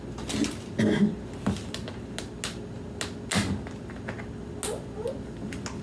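Plastic whipped-topping tub being opened by hand: the lid and inner seal give a run of irregular sharp clicks and crackles, the loudest about three and a half seconds in.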